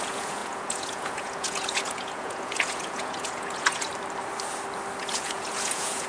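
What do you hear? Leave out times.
River water flowing and lapping at the bank, a steady wash with scattered light clicks.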